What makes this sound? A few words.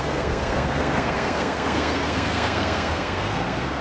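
lorry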